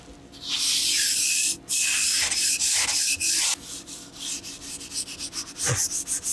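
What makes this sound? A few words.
rubbing wood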